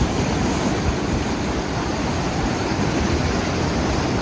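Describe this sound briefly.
Sea surf breaking and churning white over rocks along a rocky shore: a continuous rushing wash.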